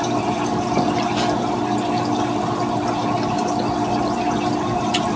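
Steady water trickle and hum of an aquarium filter, with a few faint clicks from chewing corn on the cob.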